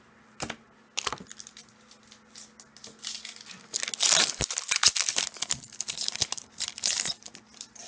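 Foil booster-pack wrapper being torn open and crinkled: a few light taps, then from about three seconds in a dense crackling tear that runs for about four seconds, loudest a second after it starts.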